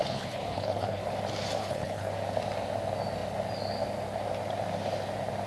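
Electric facial steamer running and making steam: a steady electrical hum with an even low hiss.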